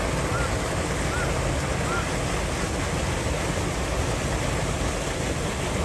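Steady rushing noise, with three faint short chirps evenly spaced in the first couple of seconds.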